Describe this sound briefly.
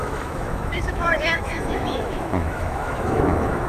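Crowd chatter: many people talking over one another as a large crowd walks along a street, with no single clear voice standing out.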